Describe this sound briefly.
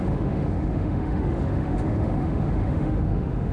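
Airbus A320 cabin noise in flight at a seat over the wing: a steady, even roar of the jet engines and airflow with a low rumble.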